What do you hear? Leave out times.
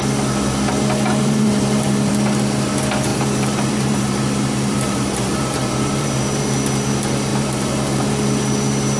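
Diesel engine and drivetrain of a Ponsse Ergo forestry harvester running steadily as the machine drives along, heard from inside the cab as an even low hum.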